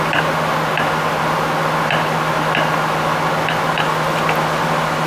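Kitchen knife chopping boiled shrimp: about six sharp, irregularly spaced taps of the blade striking down through the shrimp, with a couple of fainter taps near the end.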